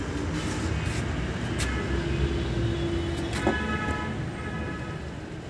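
Steady low rumble of background road traffic, with a faint held tone in the middle and a sharp click about three and a half seconds in as a car door is opened.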